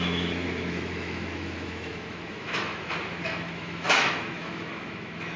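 Two sharp metallic clinks, the louder one about four seconds in, from a tractor engine's piston, connecting rod and bearing parts being handled. Under them runs a steady low mechanical hum.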